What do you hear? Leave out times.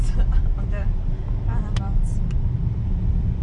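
Steady low rumble of a car's engine and tyres on the road, heard from inside the cabin while driving.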